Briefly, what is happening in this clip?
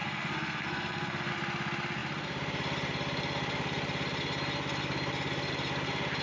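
Portable bandsaw mill's engine running steadily while its band blade cuts through a cant of hard, gritty beech. The tone shifts several times.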